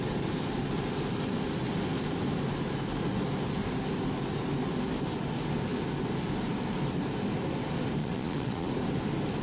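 Steady road noise heard inside a Tesla's cabin at highway speed on a rain-soaked road: tyre hiss on wet pavement mixed with rain on the car.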